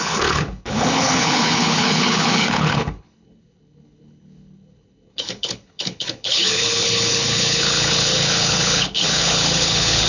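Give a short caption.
Dong Cheng cordless drill running in several long bursts as it bores into plywood and a wooden block, with a run of short trigger blips between them.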